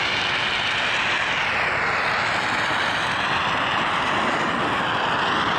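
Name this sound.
snow gun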